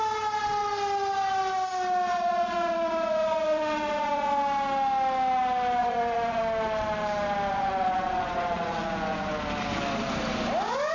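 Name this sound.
siren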